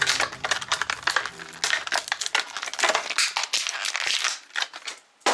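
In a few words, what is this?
plastic wrapper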